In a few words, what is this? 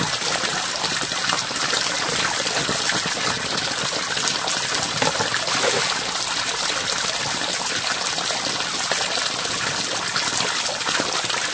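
water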